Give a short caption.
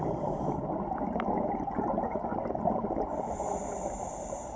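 Scuba regulator breathing heard underwater, muffled.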